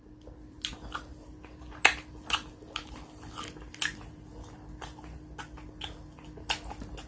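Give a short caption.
Close-up eating sounds of a person chewing fried fish: many short, sharp mouth smacks and clicks of chewing and lip-smacking, with fingers picking at the fish. A faint steady hum runs underneath.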